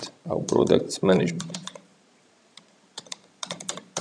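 Typing on a computer keyboard: a run of quick keystroke clicks, thickest in the last second.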